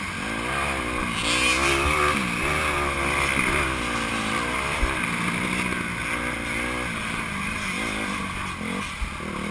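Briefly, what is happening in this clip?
Honda CRF150R's 150cc four-stroke single-cylinder engine running hard, revving up and dropping back again and again as the rider accelerates, shifts and backs off through the track's sections.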